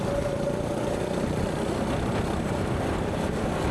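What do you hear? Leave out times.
Go-kart engine running at speed through a lap, heard from the driver's seat: a steady, slightly wavering engine note over a dense rush of noise.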